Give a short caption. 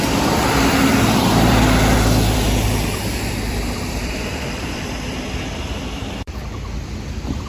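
Road traffic on a wet road.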